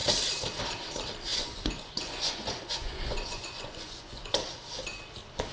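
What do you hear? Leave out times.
Hands pressing and pushing shortcrust pastry dough around a stainless steel mixing bowl. The metal bowl scrapes and clinks irregularly.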